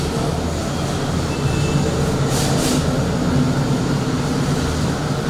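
Steady low hum throughout, with brief swishes of a duster wiping a whiteboard, two of them close together about two and a half seconds in.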